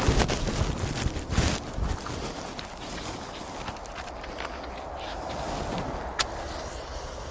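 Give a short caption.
Handling noises from a person kneeling in snow while priming a kerosene blowtorch with methylated spirits.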